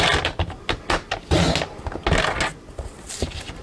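Sliding-blade paper trimmer cutting strips of patterned paper: a few short scraping strokes of the blade carriage with sharp clicks in the first two and a half seconds, then quieter paper handling.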